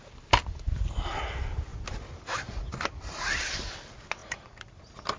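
Rustling and scraping handling noise with a low rumble, a sharp click about half a second in, and a few light clicks near the end as plastic hinge caps are pressed back onto the door hinges.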